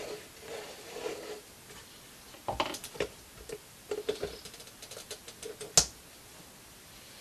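Small clicks, knocks and brief squeaks from a meat grinder being handled and pressed onto a worktop, with one sharp knock about six seconds in. Its suction base is not sticking.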